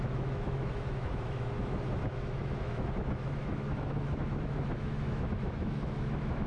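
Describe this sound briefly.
Motorboat engine running steadily under way, a low even drone with wash and wind noise.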